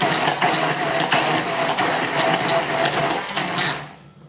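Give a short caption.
Electric blender running, blending soft chopped fruit with yogurt and sugar.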